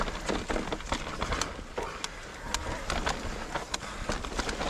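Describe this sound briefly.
Electric mountain bike riding down a rough forest trail: tyres crunching over dirt and roots, with the chain, frame and suspension rattling in frequent clicks and knocks over a steady wind rumble on the action camera's microphone.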